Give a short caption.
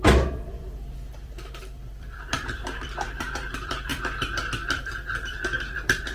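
A few sharp knocks.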